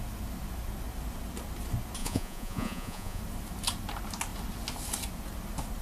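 Trading cards being handled and shuffled by hand, giving light, irregular clicks and ticks over a steady low hum.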